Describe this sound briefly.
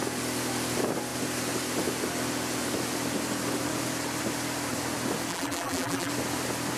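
Small open motorboat under way at speed: its engine drones steadily while water and wind rush past.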